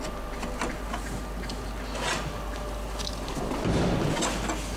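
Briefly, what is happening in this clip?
Battery-charger cables and clamps being handled.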